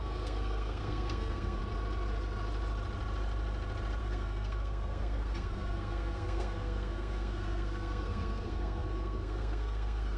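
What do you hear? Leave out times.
JCB 802 mini excavator's diesel engine running steadily, heard from inside the cab while the boom and log grab are worked.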